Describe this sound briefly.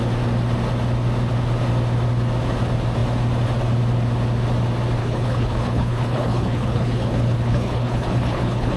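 Cessna 182's single piston engine and propeller running steadily in flight, a constant low drone heard inside the cabin.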